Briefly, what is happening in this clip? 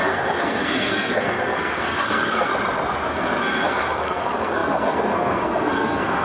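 Freight train passing at close range: the steady noise of its cars' steel wheels running over the rails, with hopper, box and tank cars going by.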